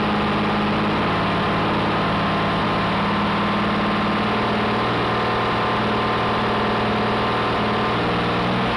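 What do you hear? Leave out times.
Chevrolet Corvair air-cooled flat-six engine running loud and rough.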